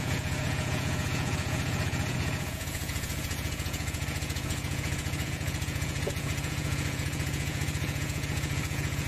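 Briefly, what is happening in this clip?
Band sawmill running steadily with its blade in a large log, a loud continuous machine hum.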